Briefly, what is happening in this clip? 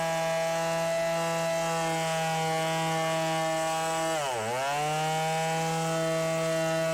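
Yojimbo 300-watt finishing palm sander running at steady speed while sanding a wooden board, a loud, even motor hum.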